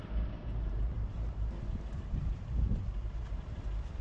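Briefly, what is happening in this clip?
Low rumble of street traffic mixed with wind buffeting the microphone.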